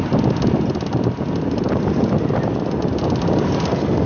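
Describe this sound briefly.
Wind buffeting the microphone of a camera riding along a road: a steady, loud low rumble, with the noise of the moving vehicle and passing traffic underneath.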